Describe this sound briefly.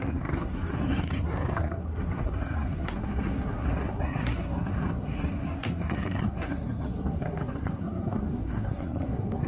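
Domestic cat purring steadily while being rubbed under the chin.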